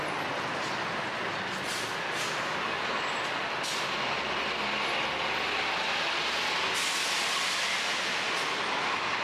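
Loud, steady noise of a moving vehicle, with a few short, sharp hisses.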